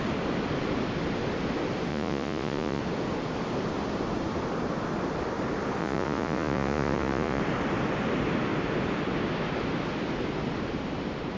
on the beach, wind, Sound of the waves, birds sound
Zoom H2n MS+XY
Manzhou Township, Pingtung County, Taiwan